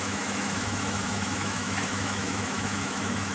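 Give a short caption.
Steady low electrical hum from the running stove, with a few light ticks.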